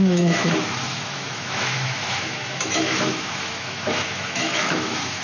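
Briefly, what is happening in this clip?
Vegetables frying in oil in a metal kadai, sizzling steadily.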